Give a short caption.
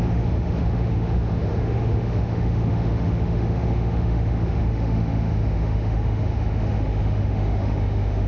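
Steady cabin drone of a Cessna 172's piston engine and propeller on landing approach, heard from inside the cabin. Its pitch shifts slightly a couple of times as power is adjusted.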